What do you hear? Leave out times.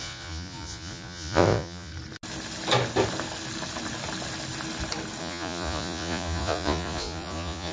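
Vegetables bubbling in water in an aluminium pot on a gas stove, a steady hissing simmer.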